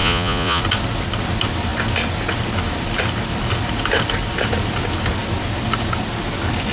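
Light, irregular metal clicks and taps of a 5 mm hex key tightening a screw on a trike's wheel mount, the loudest about half a second in and about three and a half seconds in.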